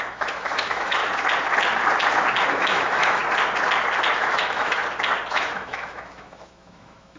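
Audience applauding: a few scattered claps, then full applause from a large seated crowd that fades away about six seconds in.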